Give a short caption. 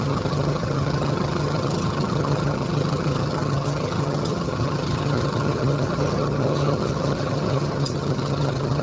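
A CC 203 diesel-electric locomotive's GE 7FDL-8 diesel engine accelerating a train, together with its traction motors.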